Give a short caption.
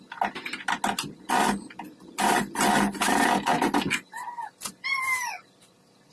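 Cordless impact driver driving screws into a concealed cabinet hinge.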